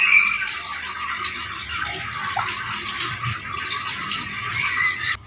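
Steady hissing background noise, almost all of it high-pitched, with a brief dropout near the end.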